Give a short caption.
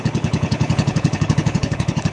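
Outrigger fishing boat's engine running steadily under way, a fast, even pulsing beat that holds level throughout.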